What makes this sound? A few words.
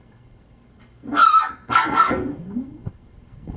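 puppy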